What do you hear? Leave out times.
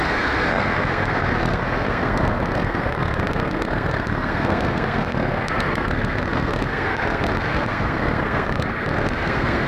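Steady rush of wind buffeting the microphone of a nose-mounted onboard camera on a gliding radio-controlled sailplane.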